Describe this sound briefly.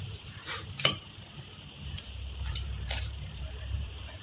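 Crickets chirring in one steady high-pitched trill, with a few light knocks of a plastic ladle against an enamel bowl.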